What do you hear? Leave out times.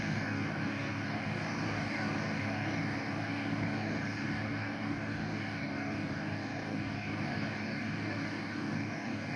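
Self-propelled forage harvester chopping maize and blowing it into a tractor-drawn silage trailer: a steady heavy diesel drone with a faint high whine over it.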